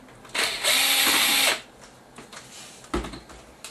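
Cordless electric screwdriver whirring for about a second as it backs out a screw, then a single thump about two and a half seconds in.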